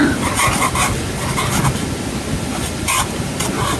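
Pencil writing on paper: a few faint, short scratching strokes over the first two seconds, and one more about three seconds in.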